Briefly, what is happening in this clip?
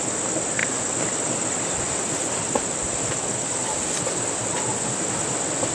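Steady high-pitched drone of insects, with a few sharp clicks scattered through it.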